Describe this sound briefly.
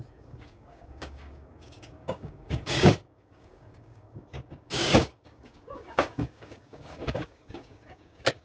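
Knocks and clatter of work inside a wooden vanity cabinet, with short bursts from a cordless drill-driver screwing the metal drawer runners in place.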